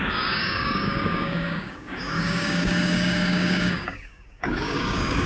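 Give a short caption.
Electric motor and gearbox of a Traxxas TRX-4 RC crawler whining under throttle as it churns through deep snow.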